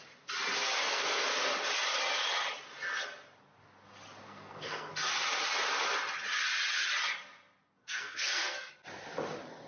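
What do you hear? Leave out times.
Steel trowel scraping and spreading tile adhesive across the back of a long wood-look plank tile, in several long scrapes with short pauses between them.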